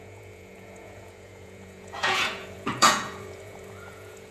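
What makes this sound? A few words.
ladle and pot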